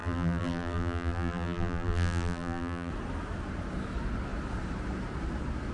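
Steady noise of road traffic at a busy city intersection, passing vehicles' engines and tyres, with a short hiss about one and a half seconds in.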